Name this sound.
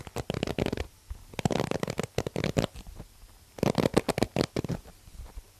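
hairbrush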